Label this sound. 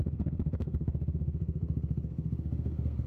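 motorcycle engine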